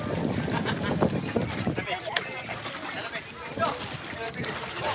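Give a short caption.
Sea water splashing around swimmers, with wind on the microphone and scattered voices calling.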